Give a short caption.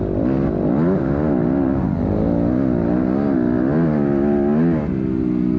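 Dirt bike engine heard from onboard at close range, its revs rising and falling constantly as the rider accelerates and backs off along the track.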